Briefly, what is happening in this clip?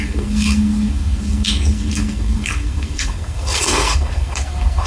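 Close-miked chewing and biting of a man eating rice and curry by hand, with frequent wet mouth clicks through the whole stretch. A steady low hum sits underneath.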